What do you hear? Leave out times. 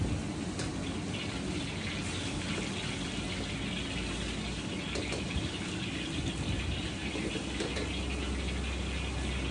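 Steady background din of street traffic and engines.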